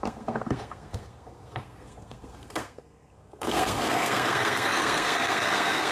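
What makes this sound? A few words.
blender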